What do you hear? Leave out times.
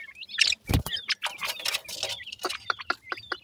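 Francolin chicks peeping in short, high, continual calls while they peck and scratch at feed in loose soil.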